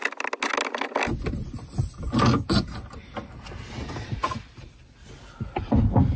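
Phillips screwdriver backing a screw out of a Honda Pilot's overhead map light assembly: scattered light clicks and scrapes of metal on plastic, with a couple of louder knocks near the end.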